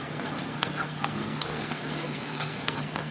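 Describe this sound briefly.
Black tiger prawns sizzling in a thick sauce in a nonstick wok while a wooden spatula stirs them, with scattered clicks and scrapes of the spatula against the pan.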